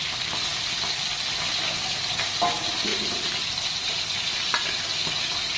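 Whole small fish frying in hot oil in a wok, a steady sizzling hiss with a couple of small crackles; the fish are still on their first side, not yet turned.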